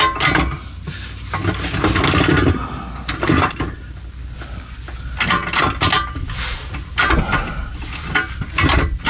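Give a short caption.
Irregular knocks, clunks and scrapes of hands-on work: wooden cribbing blocks being shifted and a heavy rebuilt automatic transmission being jostled on its jack as it is lined up with the engine.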